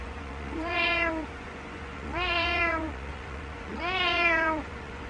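Domestic cat meowing close up, three drawn-out meows about a second and a half apart, each rising at the start and dropping off at the end. These are its persistent wake-up meows, made to get its owner out of bed.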